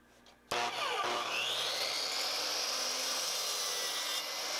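Electric compound miter saw (chop saw) switched on about a second in, its motor whine rising as it spins up, then the blade cutting through a wooden board with a steady loud noise.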